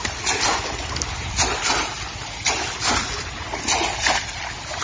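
Water splashing in a shallow flooded field as bamboo polo fish traps are plunged down into it and legs wade through, in a string of irregular splashes about one or two a second.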